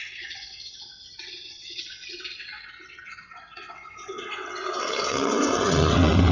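Water trickling and dripping through the PVC pipes of a hydroponic system. Over the last few seconds a louder, fuller sound swells up and covers it.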